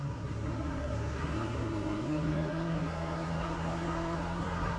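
Mercury 115 outboard motor running under way, its pitch climbing slowly and steadily as the throttle is brought up through the RPMs, over the rush of wind and wake.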